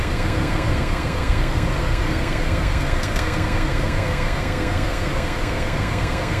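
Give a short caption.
Cessna Citation Bravo's twin Pratt & Whitney PW530A turbofans running at low power while taxiing, heard from inside the cockpit: a loud steady rumble with a steady high whine on top.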